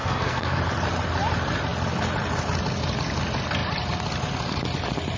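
Steady low rumble of wind buffeting the microphone, with a few faint knocks.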